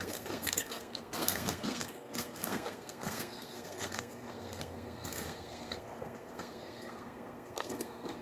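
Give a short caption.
A person chewing a mouthful of Cap'n Crunch cereal in milk, with crisp crunching in two spells.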